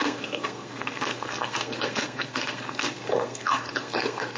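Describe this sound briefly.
Close-miked eating of peeled mandarin oranges: biting into the fruit and chewing, heard as many small wet clicks and smacks with a few longer noisy stretches.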